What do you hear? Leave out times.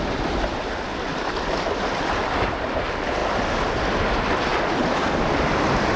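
Small waves washing in and breaking over a rocky shoreline, a continuous surging wash of surf. Wind rumbles on the microphone underneath.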